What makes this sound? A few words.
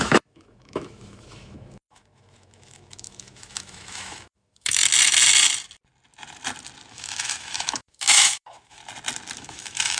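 wax beads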